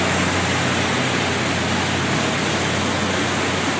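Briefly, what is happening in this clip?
Steady rush of water and wind from a motor yacht under way, with a low steady engine hum underneath.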